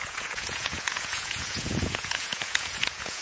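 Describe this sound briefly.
Steady heavy rain.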